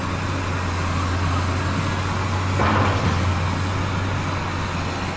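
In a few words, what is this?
RC excavator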